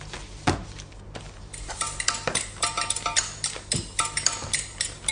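Busy, irregular clinking and clattering of small hard objects, like dishes and cutlery, growing denser about one and a half seconds in, over a low steady hum.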